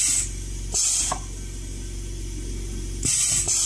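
Benchtop pneumatic crimping press hissing in short bursts of air as it cycles to crimp the metal crimp ring of an LC fiber optic connector: once at the start, again about a second in, and twice in quick succession near the end.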